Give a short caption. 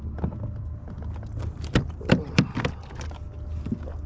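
A freshly landed tautog and fishing gear being handled on a plastic kayak deck.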